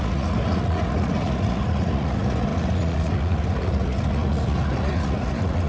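Two V8 muscle cars, a Dodge Charger and a Ford Mustang GT, idling side by side in a steady low rumble, with no revving.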